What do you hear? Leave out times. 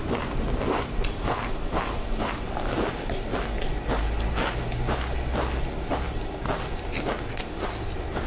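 Close-miked chewing and crunching of crisp snack food.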